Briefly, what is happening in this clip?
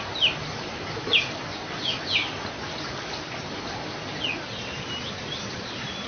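Birds chirping: scattered short, high, falling chirps, in small clusters, over a steady background hiss.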